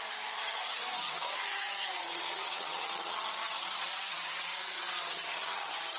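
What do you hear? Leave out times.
A field of mini stock race cars running laps on a dirt oval. Several engines rise and fall in pitch together as the cars speed up and lift off through the turns.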